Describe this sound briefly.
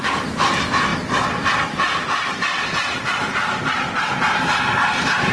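VR class Tk3 2-8-0 steam locomotive pulling away with regular exhaust chuffs and steam hiss, the beats quickening as it gathers speed.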